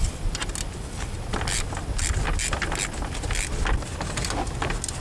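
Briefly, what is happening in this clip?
Hand ratchet with a swivel socket clicking faintly and irregularly while tightening an alternator mounting bolt, with light metallic clinks of the tool.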